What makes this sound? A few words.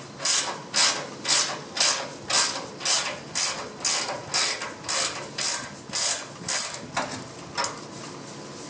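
ratchet wrench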